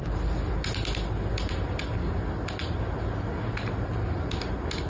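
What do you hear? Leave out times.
A pen writing in a spiral notebook and desk calculator keys being tapped.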